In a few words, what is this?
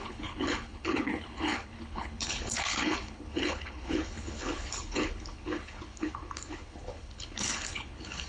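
chewing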